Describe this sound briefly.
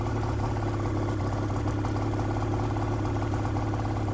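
Snowmobile engine idling steadily.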